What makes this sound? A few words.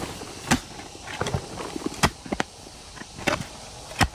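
hoe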